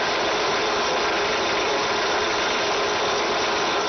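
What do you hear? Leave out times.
Drill press running, spinning a motorcycle valve guide in its chuck while a file is held against it to take down the guide's outside diameter: the guide is oversize and is being sized to fit. A loud, steady whirring and rasping.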